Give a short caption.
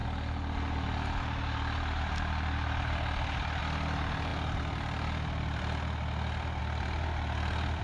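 Swaraj 855 FE tractor's three-cylinder diesel engine running steadily during a round of field work, with an even, unchanging engine note.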